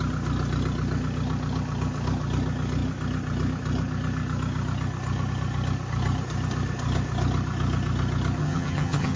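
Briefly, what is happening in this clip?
A vehicle's engine running steadily with a low, even throb.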